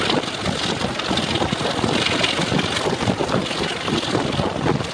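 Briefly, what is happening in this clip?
Diesel locomotive engine running steadily.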